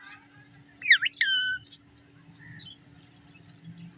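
Caged green parakeet calling. A few faint chirps at the start, then about a second in a loud cry: a quick downward-and-back-up sweep, then a short held, ringing note.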